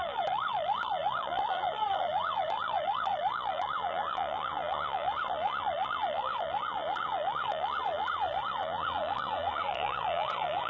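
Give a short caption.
Police vehicle siren on a fast yelp.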